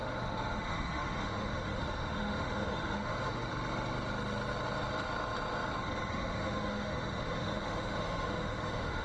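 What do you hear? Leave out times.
Motorcycle engine running steadily, its pitch rising and falling slightly, as the bike is ridden over a gravel track.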